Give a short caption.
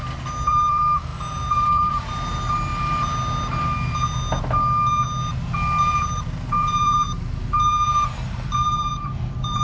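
Tri-axle dump truck reversing.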